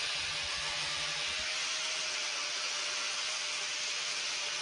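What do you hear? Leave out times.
Angle grinder with a sanding disc running steadily against wood, its motor whine under the continuous grinding of the disc on the grain as a wooden block is shaped.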